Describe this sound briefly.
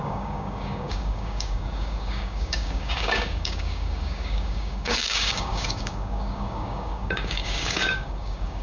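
Ceramic plates and cutlery clinking and knocking on a kitchen counter: a string of separate light knocks and clatters.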